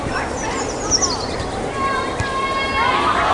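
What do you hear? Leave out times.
Birds chirping over a steady outdoor background.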